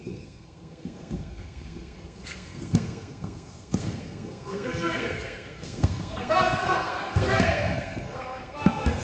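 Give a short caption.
Wrestlers grappling on a padded wrestling mat: irregular dull thuds of bodies and knees hitting the mat, in a large echoing hall.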